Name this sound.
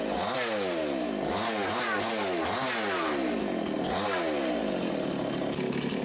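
chainsaw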